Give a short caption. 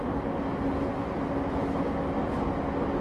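E217-series commuter EMU running at steady speed, heard from inside the motor car MoHa E217-15: continuous wheel-on-rail rumble with a steady low hum.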